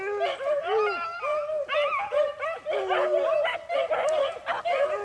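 A pack of beagles baying together, running a rabbit's track: several voices at different pitches overlap in long, drawn-out cries without a break.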